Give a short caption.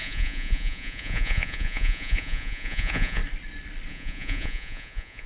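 Mountain bike riding over leaf-covered dirt singletrack: tyres rolling over the trail, with frequent knocks and rattles from the bike over bumps, and a low wind rumble on the microphone.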